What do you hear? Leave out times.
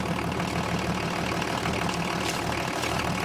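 Diesel engines running on test stands, exhaust led out through a water-spilling hose. One runs steadily.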